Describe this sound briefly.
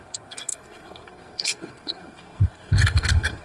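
Mostly near silence, broken by scattered faint clicks and knocks of 3D printer frame parts and wiring being handled.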